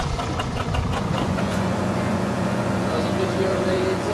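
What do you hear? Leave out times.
Yamaha 30 hp outboard motor running steadily.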